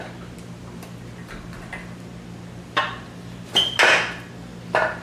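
A few separate metallic clicks and clinks of a torque wrench and socket being worked on the crankcase nuts of a VW Type 1 engine, the loudest and sharpest about three and a half seconds in.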